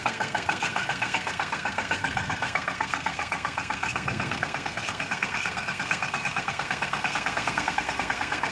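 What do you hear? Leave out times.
Compact farm tractor's diesel engine running steadily with a fast, even beat as it pulls an inter-row cultivator through the soil, heard from on board.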